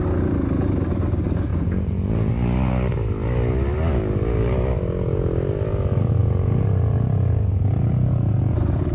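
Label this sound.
motorcycle engine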